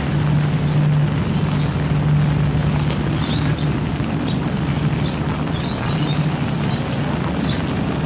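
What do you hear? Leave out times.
Outdoor street ambience.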